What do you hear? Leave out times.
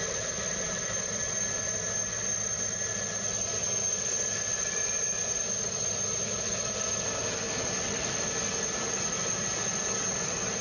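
Jet airliner engines running steadily, an even rush of noise with a steady high whine over it.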